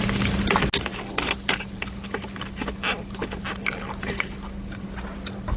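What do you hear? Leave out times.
Cola poured from a plastic bottle into a tall cup, fizzing, in a few separate pours. Scattered knocks and clicks of the cup and bottle being handled come between them.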